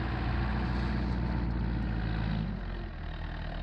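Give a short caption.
1979 Allis-Chalmers 715B backhoe's diesel engine running.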